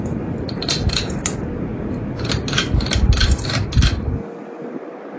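Hampton Bay Minuet II ceiling fan running with a low whir, overlaid by a string of irregular sharp clicks from about a half to four seconds in. The low rumble drops away near the end.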